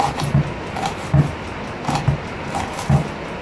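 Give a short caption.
Small knife chopping fresh rosemary on a wooden cutting board.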